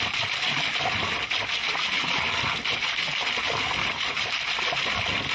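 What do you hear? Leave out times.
Water pouring from a spout over a small wooden water wheel and splashing steadily into a garden pond.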